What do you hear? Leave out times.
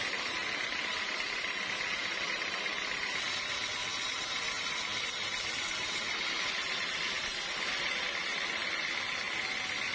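Band sawmill running steadily, its drive and blade giving a constant high whine over mechanical noise.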